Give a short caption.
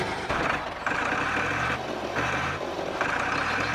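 A vehicle's motor running steadily.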